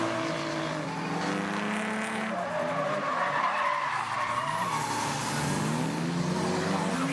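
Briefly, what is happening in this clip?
Drift cars sliding through the course, their engines revving up and down over and over while the rear tyres squeal and screech in a continuous slide.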